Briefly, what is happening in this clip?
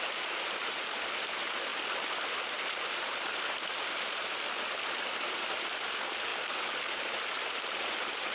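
Small waterfall trickling and splashing down a mossy rock bank, a steady, even rush of falling water.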